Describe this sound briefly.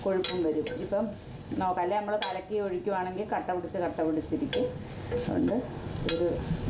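Metal ladle stirring sliced onions and curry leaves frying in oil in a metal pan: repeated metal-on-metal scraping and clinks over a sizzle, in bouts with brief pauses between them.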